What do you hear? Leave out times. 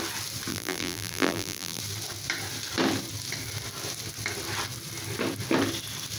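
Raw rice frying in a pan and stirred with a wooden spatula: a steady sizzle.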